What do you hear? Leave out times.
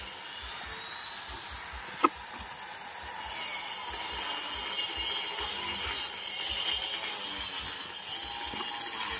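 Handheld electric angle grinder working on large ceramic floor tiles.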